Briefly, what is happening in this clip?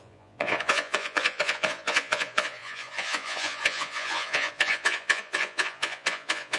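Wire balloon whisk beating eggs by hand in a plastic mixing bowl.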